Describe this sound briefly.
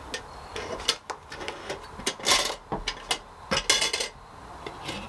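Stainless steel milking-machine bucket clinking and knocking as its lid, fittings and hoses are handled.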